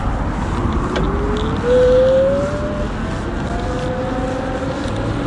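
Electric bike motor whining as the bike rides along, its pitch rising steadily as it picks up speed and loudest about one and a half to two seconds in, over wind rumble on the microphone.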